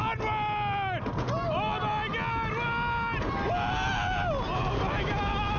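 Roller coaster riders screaming in a string of long, high cries, several of which slide down in pitch at the end, over a steady low rumble of wind and the wooden coaster's train on the track.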